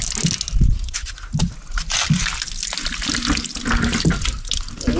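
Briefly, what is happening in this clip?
Water running from a tap on a plastic water tank and splashing over hands being washed, with small drips and splashes.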